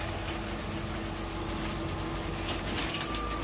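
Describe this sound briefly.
Concrete pump and truck engine running steadily while concrete is pumped through the hose into column formwork.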